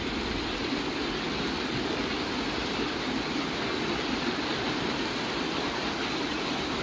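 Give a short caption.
Rushing water of a shallow, rocky stream running over rapids, a steady noise that grows gradually louder.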